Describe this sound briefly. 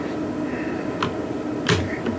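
Typing on a computer keyboard as a password is re-entered: a few scattered clicks.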